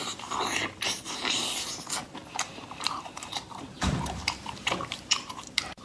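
Close-up chewing of a piece of mini octopus: wet smacking and squelching with many short clicks, and a low thump about four seconds in.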